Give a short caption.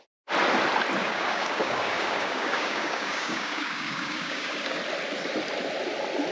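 Fast-flowing river water running steadily.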